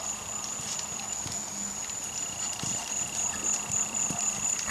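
Horse trotting on a sand arena: soft, muffled hoofbeats, over a steady high-pitched whine.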